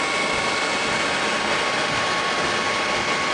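Electric leaf blower running steadily, a high whine over rushing air. It is blowing into the firebox of a wood-fired keg water heater as a forced draught to make the fire burn hotter.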